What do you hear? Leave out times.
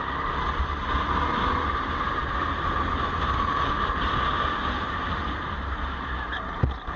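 Go-kart engine heard from the driver's seat, its whine rising in pitch along the straights and dropping into the corners, with wind rumbling on the microphone.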